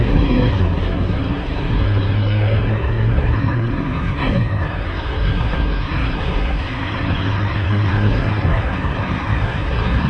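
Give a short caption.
A car driving, heard from inside the cabin: steady engine, tyre and wind noise.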